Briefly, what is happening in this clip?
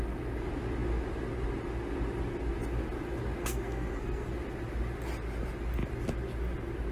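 Steady low background hum.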